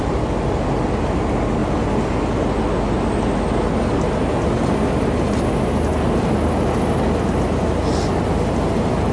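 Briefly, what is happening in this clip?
Inside the cab of a Mercedes-Benz truck cruising on the motorway: a steady drone of the diesel engine with tyre and road noise, holding a low engine hum throughout.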